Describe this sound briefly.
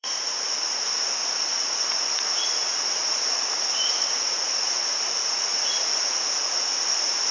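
Steady daytime chorus of rainforest insects, a shrill, continuous high-pitched drone in several bands.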